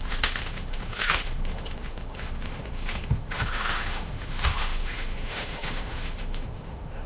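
Plastic trading-card pack wrapping crinkling in a series of short rustles and crackles as the packs and cards are handled.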